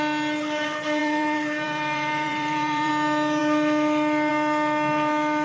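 CNC router spindle running at a steady high speed, a constant whine with overtones, while its end mill cuts grooves into composite panel, with a rough cutting noise underneath.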